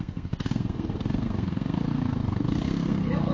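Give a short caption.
Motorcycle engine running while riding.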